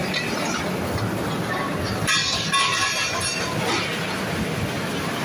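Hot-rolling steel mill line running: steady rumble and clatter of the rollers as a red-hot steel bar travels through the stands and along the roller table. About two seconds in, a loud hissing screech lasts about a second.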